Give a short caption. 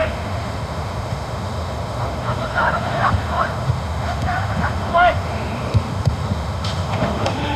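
Distant, unintelligible shouts and calls of soccer players across the field, on and off, with a few sharp knocks and a steady low rumble underneath.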